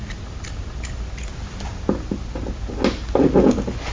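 Light ticks, then several louder taps and knocks, as a spring-loaded automatic center punch is set against the sheet-metal firewall and pressed in to make a punch mark.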